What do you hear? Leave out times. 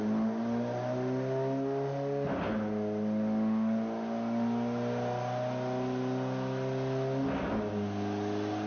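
Audi S3 8V's turbocharged 2.0-litre four-cylinder through a 3-inch (76 mm) EGO-X valved exhaust. It is first revved in short blips, each ending with a sharp crack. After a cut it pulls up through the gears on a dyno, its pitch rising in each gear.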